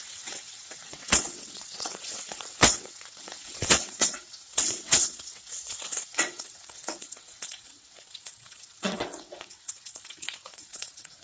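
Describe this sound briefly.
Sliced onions sizzling in hot oil in a metal kadai, with a spatula stirring them and scraping and knocking against the pan in many sharp, irregular strokes.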